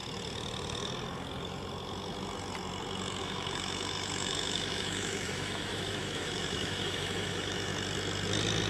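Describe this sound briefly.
Kubota M6040SU tractor's four-cylinder diesel engine running steadily as it pulls a loaded trailer through deep water and mud, growing louder as it comes closer.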